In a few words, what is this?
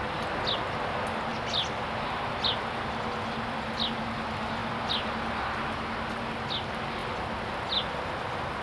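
bird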